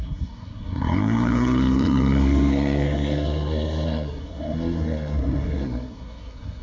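Hyundai Veloster's engine revving hard as the car pulls away on dirt: the revs climb sharply and hold high for about three seconds, drop, rise briefly once more, then fade as the car moves off.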